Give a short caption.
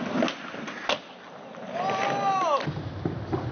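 Skateboard wheels rolling, with four sharp clacks of the board popping and landing.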